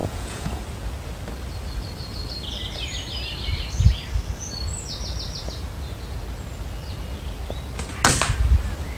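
A single sharp crack of a shot from a BSA Ultra PCP air rifle, aimed at a pigeon in a tree, near the end, followed by a smaller knock. Earlier, a small bird chirps in short repeated phrases.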